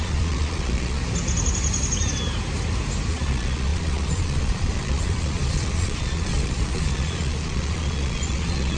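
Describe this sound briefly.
Outdoor ambience.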